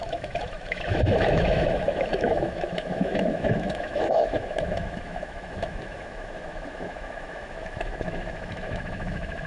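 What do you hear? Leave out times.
Muffled underwater sound heard through a waterproof camera housing: water gurgling and sloshing.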